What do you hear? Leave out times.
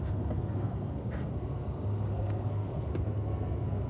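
Turboprop airliner cabin noise: the propellers and engines make a steady, loud drone with a deep hum and a faint steady whine above it.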